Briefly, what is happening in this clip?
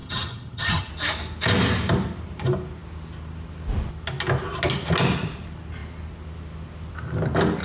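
A cordless drill driving screws in short runs, among sharp knocks and clunks from the metal filter assembly being handled.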